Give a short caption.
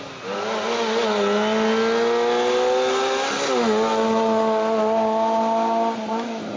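Small four-cylinder engine of a Fiat Seicento race car weaving through a cone slalom, revving up hard and dropping back again and again as the driver lifts and changes gear.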